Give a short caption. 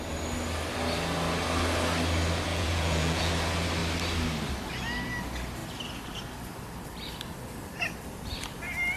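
A stray cat meowing.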